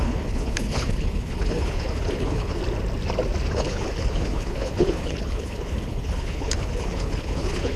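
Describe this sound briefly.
Small waves lapping against shoreline rocks, under a steady low rumble of wind on the microphone, with a few short clicks.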